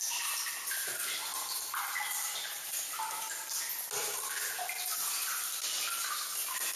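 Water dripping and plinking into a cave pool, many separate drops at different pitches. A sharp knock about three and a half seconds in, and a smaller one about two seconds later.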